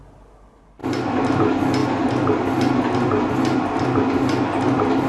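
Metal shaper starting up about a second in and running with a regular back-and-forth ram stroke, its single-point tool cutting a flat on a phosphor bronze bush.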